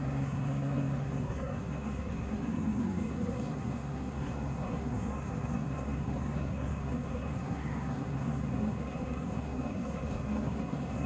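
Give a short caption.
TYM T264 compact tractor's diesel engine running steadily under load while it pulls a rear rotary tiller through the garden soil.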